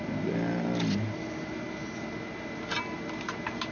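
A short low hum from a voice about half a second in, then a sharp click and, near the end, a quick run of light clicks and taps from small tools and parts being handled on a workbench. A faint steady high whine sits underneath.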